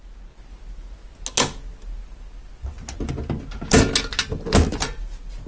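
Sharp clicks and knocks at a household circuit breaker panel as it is handled and a breaker is switched back on to restore power to the air conditioner: one knock about one and a half seconds in, then a quick cluster of clicks a couple of seconds later.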